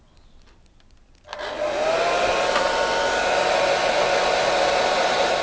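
Hand-held SilverCrest hair dryer switched on about a second in: its motor whine rises briefly as it spins up, then runs steadily with a rush of air before cutting off near the end.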